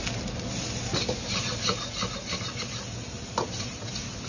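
Chopped garlic and chili sizzling in hot oil in a wok, with a metal ladle stirring it and scraping or knocking against the wok now and then. Near the end a louder, deeper rushing sound comes in.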